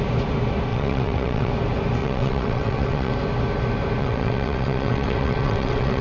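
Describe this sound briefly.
Diesel locomotive engine, an EMD GP9's 16-cylinder two-stroke, running steadily with an even engine drone.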